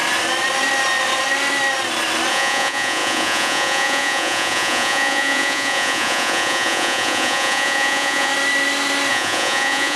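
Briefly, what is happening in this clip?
Electric meat grinder running, mincing half-frozen beef and pork with onion.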